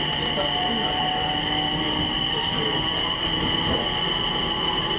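JR East E721-500 series train heard from inside while running, with the steady high whine of its Mitsubishi IGBT-VVVF inverter and traction motors over the rumble of wheels on rail.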